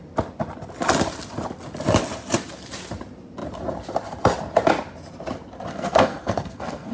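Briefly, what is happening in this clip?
A trading-card mega box being unwrapped and opened by hand: the cellophane wrapper crinkles and tears, and the cardboard box and foil card packs are handled, giving a string of irregular crackles and taps.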